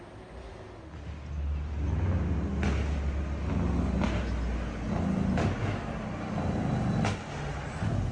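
Road traffic passing close by, led by a heavy diesel tractor-trailer engine pulling around a bend with a deep steady drone that swells about a second in. Several short sharp clicks sound over it.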